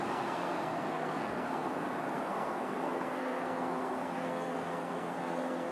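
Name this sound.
vehicle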